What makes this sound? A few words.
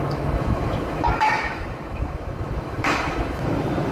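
metal tools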